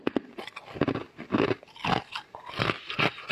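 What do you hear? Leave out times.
Close-miked crunching and chewing of a large, thin, crisp star-shaped cookie, with rapid crackling crunches and short pauses between bites.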